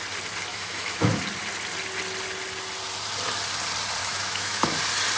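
Ground onion and ginger frying in oil in a wok, giving a soft, steady sizzle. There are two light knocks, one a little over a second in and one near the end.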